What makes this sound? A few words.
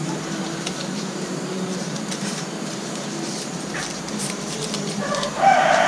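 rooster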